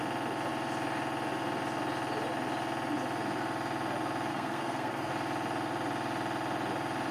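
Hoover H-Wash 300 front-loading washing machine spinning its drum at high speed: a steady hum from the motor and drum that holds its pitch, with no rise or fall.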